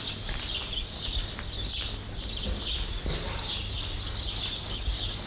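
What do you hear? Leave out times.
Many small birds chirping and twittering without a break.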